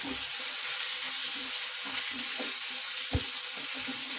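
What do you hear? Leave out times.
Chopped onions sizzling in hot oil in a nonstick kadhai, with a wooden spatula scraping and knocking against the pan as they are stirred.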